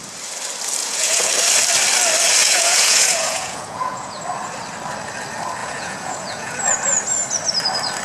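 Birds calling in woodland: a wavering honk-like call early on, then short falling chirps and a run of descending notes near the end. A loud rushing hiss lasts for about three seconds in the first half.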